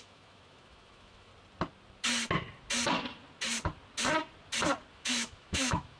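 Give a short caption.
HobbyKing hobby pulsejet starting up. It gives a couple of single pops.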